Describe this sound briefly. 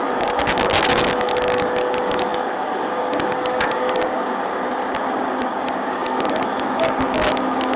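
Running sound inside an E231-series electric train's motor car: a steady rumble of wheels on rail with a traction-motor whine whose pitch slowly rises as the train picks up speed.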